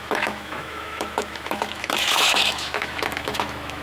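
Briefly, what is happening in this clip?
A car tyre rolling over a large green gourd and crushing it.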